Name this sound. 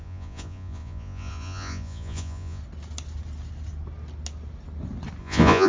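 grill tongs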